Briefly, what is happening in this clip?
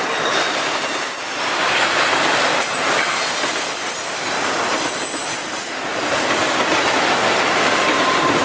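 Double-stack intermodal freight train rolling past: the steady noise of its well cars' wheels running on the rails, with short high-pitched wheel squeals a few times.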